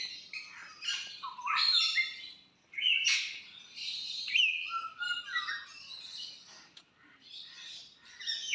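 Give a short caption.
A crowd of captive parrots, macaws and parakeets, calling over one another in shrill chirps, whistles and harsh squawks.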